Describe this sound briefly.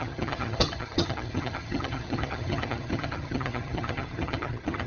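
A roughly 100-year-old Lister 3 hp side-valve stationary engine running steadily, with a sharp click now and then over its rapid beat.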